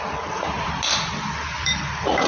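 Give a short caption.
A metal knife and spoon clink and scrape against ceramic bowls as chopped chilies and garlic are scraped into a bowl and stirred.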